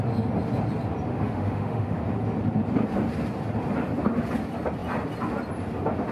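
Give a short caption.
Hiroden 1900-series streetcar running on street track, heard from inside the car: a steady rumble with short clicks from the wheels over rail joints.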